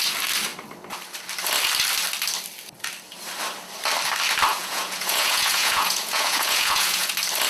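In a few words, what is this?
packing peanuts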